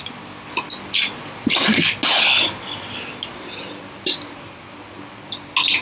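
A man coughing and breathing hard after eating a fried insect, with a pair of louder noisy coughs or gasps about one and a half seconds in. Small clicks and mouth sounds follow as he drinks from a plastic sports water bottle.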